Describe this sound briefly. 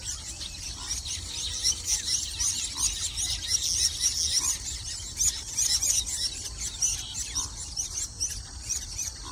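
Weaver-bird colony chattering.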